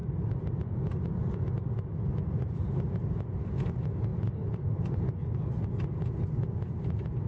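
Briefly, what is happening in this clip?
Steady low rumble of a Boeing 737-900ER's engines and airflow, heard inside the cabin on final approach.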